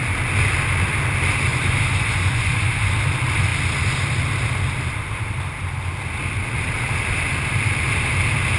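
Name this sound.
wind noise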